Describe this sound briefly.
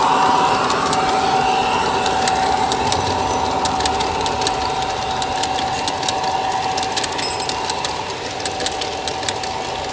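A G-scale model freight train rolling past on garden track.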